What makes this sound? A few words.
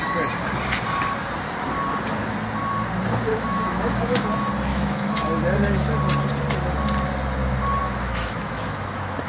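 reversing alarm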